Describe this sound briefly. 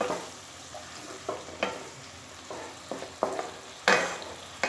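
A spatula scraping and knocking against a nonstick kadai as chopped tomato is stirred into onion masala frying in oil, over a steady sizzle. The strokes come irregularly.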